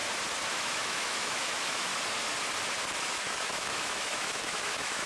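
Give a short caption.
Firecrackers going off in a dense, unbroken crackle so rapid that the separate bangs merge into a steady, loud rush of noise.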